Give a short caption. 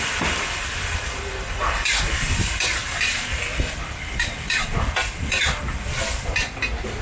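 Greens and pork stir-frying in a hot metal wok.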